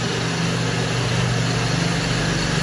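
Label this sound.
buggy engine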